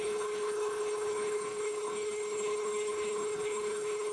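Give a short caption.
Hydraulic pump of an RC Komatsu PC360 excavator model running with a steady, even-pitched electric whine as the boom, arm and bucket are worked, with a few faint brief ticks.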